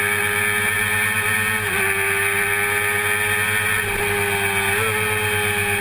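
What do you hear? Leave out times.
Honda CBR400RR's inline-four engine running at racing revs, recorded on board with steady wind rush.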